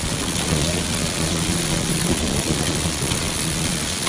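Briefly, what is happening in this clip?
Hailstorm: hailstones coming down hard, a steady dense rush of stones striking the ground and surfaces.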